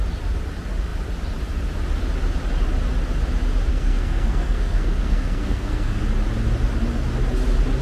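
Road traffic: a steady low rumble of vehicles, with an engine rising in pitch over the last few seconds as it speeds up.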